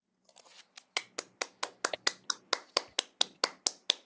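Hands clapping at a steady pace, about five claps a second, soft at first and louder from about a second in.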